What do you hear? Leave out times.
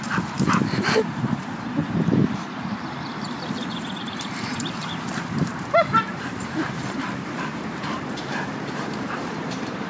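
A chihuahua and two larger dogs playing rough on grass, quiet overall: irregular scuffles and thuds.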